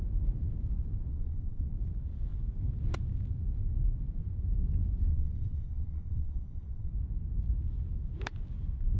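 Wind buffeting the microphone, a steady low rumble, with a sharp click about three seconds in. Near the end comes the crisp strike of a 5 iron hitting a golf ball off the turf.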